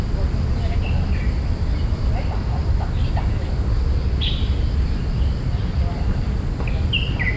北投行天宮.Taipei City - birds, cat